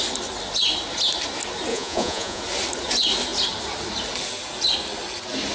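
Monkeys calling with short, high chirps that drop in pitch, coming at irregular intervals, sometimes two or three within a second.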